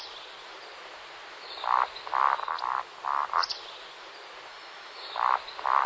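Frogs croaking in chorus: clusters of short, rattling pulsed calls every second or so, with faint high chirps above them. The sound cuts off abruptly at the end.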